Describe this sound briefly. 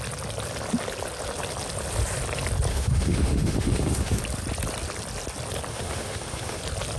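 Liquid boiling in a wok over a wood fire.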